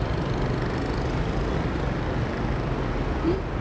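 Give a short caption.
Steady city street traffic: motorbikes and cars passing.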